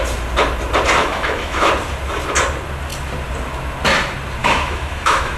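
About eight light knocks and clatters at uneven intervals from work on aluminium sliding-door frames, over a low steady hum.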